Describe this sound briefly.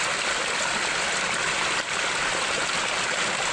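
Rocky stream of water tumbling over boulders in small cascades: a steady, even splashing rush, bright and hissy with little low rumble.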